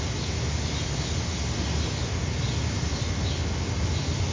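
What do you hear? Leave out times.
Steady rushing noise, heaviest in a low rumble, of wind blowing across the microphone at a beach.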